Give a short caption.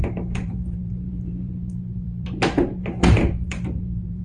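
Interior door's lever handle and latch clicking.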